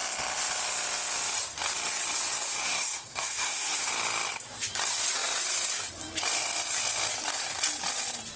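24-volt battery-powered high-pressure washer spraying water onto a motorcycle: the hiss of the water jet over the pump motor's hum, in five bursts of one to two seconds with short breaks between them.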